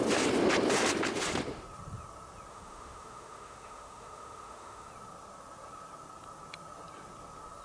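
Footsteps crunching on snow for about the first two seconds, then an abrupt cut to a faint steady hiss carrying a few faint, short, high chirps.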